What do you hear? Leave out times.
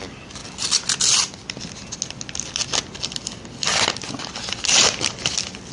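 Sticker pack wrapper being torn open and crinkled by hand: a string of short, sharp crackling rips.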